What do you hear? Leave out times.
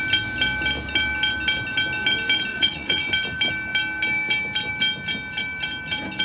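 Level-crossing warning bells ringing with rapid, evenly repeated strokes as the crossing is activated.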